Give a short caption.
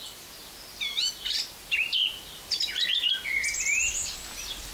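Eurasian blackcap singing: short phrases of quick warbled and whistled notes that sweep up and down, over a light outdoor hiss.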